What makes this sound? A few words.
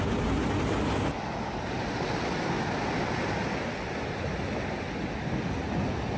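rushing noise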